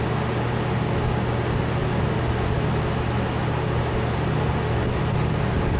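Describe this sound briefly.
Steady low mechanical hum, like a fan running, with a few light knocks of metal engine parts being handled.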